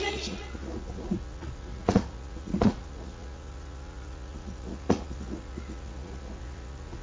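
A steady low electrical hum with a faint high whine, broken by four sharp clicks, the loudest two about two and three seconds in: computer mouse clicks. At the start the last of a sung vocal playback dies away.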